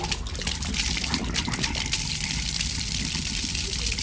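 Water gushing steadily out of an old outdoor hose bib's spout and splashing down. The valve's stem is out and the supply is turned on a little to flush debris from the valve body.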